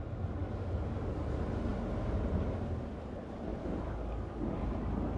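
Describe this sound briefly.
A boat's engine running steadily with a constant low drone, mixed with water and wind noise.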